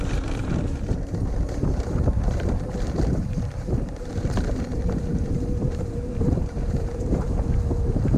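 Electric bike's 250 W rear hub motor whining steadily under full throttle on a steep climb, under heavy wind noise on the microphone and tyre rumble.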